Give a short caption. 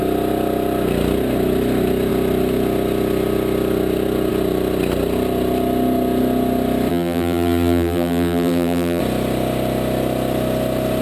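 Small gasoline engine of a 20-ton Powerhorse horizontal log splitter running steadily, its note shifting a little now and then.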